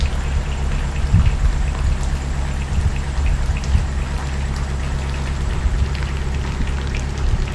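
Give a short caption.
Steady rain, with individual drops striking nearby surfaces, over a low steady hum.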